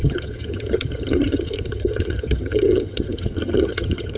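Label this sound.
water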